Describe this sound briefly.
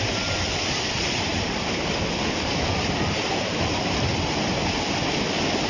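Steady rushing noise of a heavy downpour and of floodwater churned up by a motorbike riding through a flooded road.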